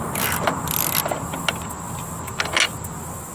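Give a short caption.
Socket ratchet wrench clicking as it turns an intercooler mounting bolt.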